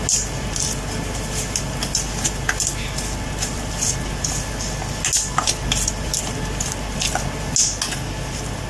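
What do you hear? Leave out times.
Spatula stirring thick chocolate brownie batter in a glass bowl, with irregular light clicks and taps as it knocks against the glass, a few of them sharper.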